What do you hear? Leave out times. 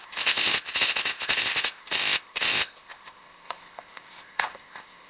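Wire-feed welder's arc crackling on steel in three welding runs.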